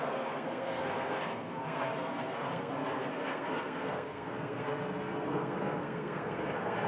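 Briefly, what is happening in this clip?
Twin-engine jet airliner passing low overhead at climb power after takeoff.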